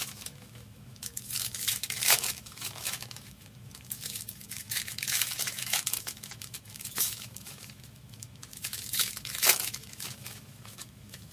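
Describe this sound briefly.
Foil wrappers of 2023 Upper Deck Marvel Platinum card packs being torn open and crinkled by hand. The sound is a string of separate rustles.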